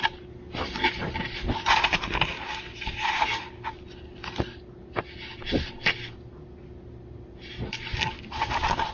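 A long-haired Chihuahua puppy nosing and pawing at the camera, its fur rubbing over the microphone: irregular spells of scraping with sharp clicks, stopping abruptly about a second before the end.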